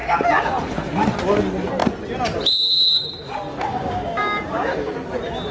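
Spectators shouting and chattering at a kabaddi match, broken about two and a half seconds in by one short, high, steady blast of a referee's whistle as a raid ends and points are scored.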